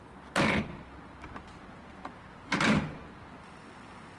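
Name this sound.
thump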